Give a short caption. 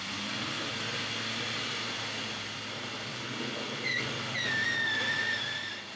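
Land Rover Defender 90's engine running at low speed as it crawls through mud.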